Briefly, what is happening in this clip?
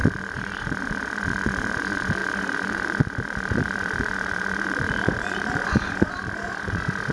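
Irregular soft low thumps, like a small camera being handled, over a steady high-pitched hum.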